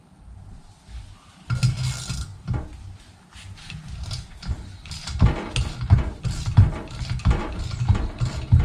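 Ratchet wrench being swung back and forth on a stud remover, clicking as it backs a stud out of the old 2.0 TFSI cylinder head. There is a louder burst of noise about one and a half seconds in, then from about halfway a steady run of ratchet strokes, two to three a second.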